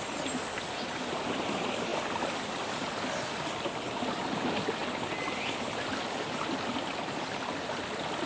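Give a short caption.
Steady rush of flowing river water.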